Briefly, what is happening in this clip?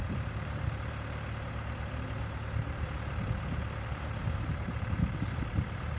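CAT E120B hydraulic excavator's diesel engine running steadily as it digs.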